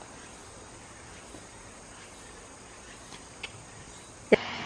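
Outdoor woodland ambience with faint, repeated high-pitched insect chirping. Near the end a sharp click, then a louder steady noise with a thin high tone takes over.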